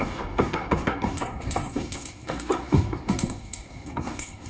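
Spatula scraping down the inside of a Thermomix's stainless-steel mixing bowl: a faint, irregular run of light scrapes and taps, several a second, with a few short squeaks.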